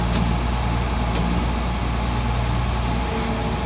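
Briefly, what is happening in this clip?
Laverda 3890 combine harvester running steadily: an even engine drone with machinery noise, holding the same pitch and level throughout.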